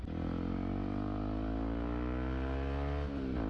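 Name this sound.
motorcycle exhaust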